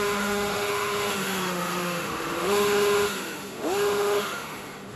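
Petrol chainsaw engine running steadily, then revved up sharply twice, about two and a half seconds in and again near four seconds, before dropping back.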